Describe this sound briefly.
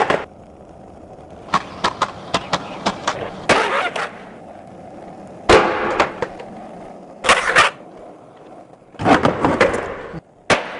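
Skateboard sounds: wheels rolling on hard pavement, broken by sharp clacks of the board popping and landing at irregular intervals.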